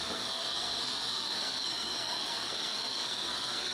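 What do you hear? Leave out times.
Steady hiss, strongest in a high band, with faint steady tones beneath it.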